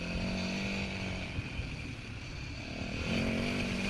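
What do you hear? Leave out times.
Yamaha WR400F dirt bike's single-cylinder four-stroke engine being ridden, revving up and dropping back again and again as the throttle is worked through deep mud. A few sharp knocks from the bike over the ruts.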